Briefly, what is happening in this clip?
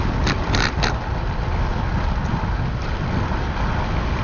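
Steady wind rush and road rumble on the microphone of a bicycle-mounted camera while riding along a street. Scattered sharp clicks and rattles come through, a handful over the stretch.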